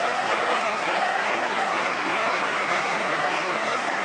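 Lawmakers applauding: steady, sustained clapping from many people across the chamber, with a few faint voices mixed in.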